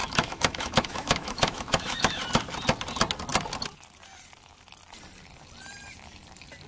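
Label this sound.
clicking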